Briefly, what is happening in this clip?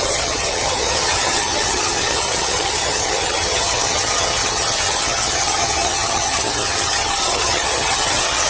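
Handheld hair dryer blowing steadily, with a constant airy rush and a thin high whine, as it dries short hair.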